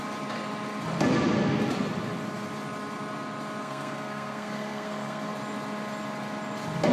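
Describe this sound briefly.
Anyang 50 kJ CNC hydraulic die forging hammer striking hot steel.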